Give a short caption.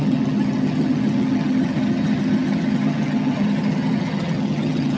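The cab-over truck's swapped-in V8 idling steadily while the newly plumbed power steering is turned left and right.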